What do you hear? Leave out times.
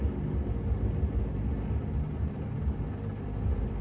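Samsung front-loading washing machine drum rumbling and humming as it speeds up from tumbling the wet load into a spin.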